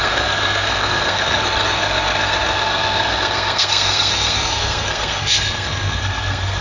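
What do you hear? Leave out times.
Sound decoder in an Atlas Dash 8-40CW model diesel locomotive playing a diesel engine running steadily through the model's small speaker as it runs along the track.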